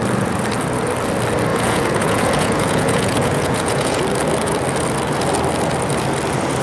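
Many ping-pong balls bouncing on stone steps, an irregular patter of light clicks, over a steady rumble of city traffic.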